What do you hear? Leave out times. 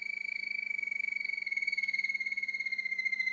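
Male Malinois (Waterslager) canary singing.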